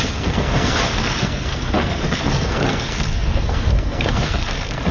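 Wind buffeting the microphone over water rushing and splashing against the hull of a moving inflatable boat on choppy sea, with a few brief louder splashes.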